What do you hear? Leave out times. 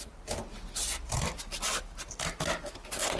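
Scissors cutting through cardboard: a series of short, uneven snips and crunches.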